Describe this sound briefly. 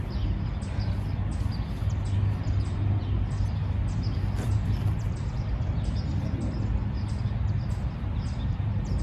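Outdoor ambience.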